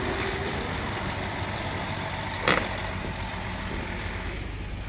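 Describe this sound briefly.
Heavy-duty tow truck's diesel engine running steadily.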